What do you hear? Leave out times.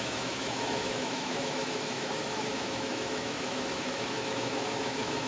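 Counter-rotating brush carpet machine running steadily as it is pushed over carpet, a constant electric motor hum with a few steady tones over the whir of its brushes working the pile.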